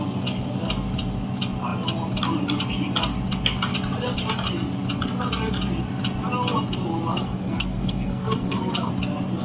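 Rapid light clicking, several clicks a second and fairly even, over a steady low electrical hum, with faint voices in the background.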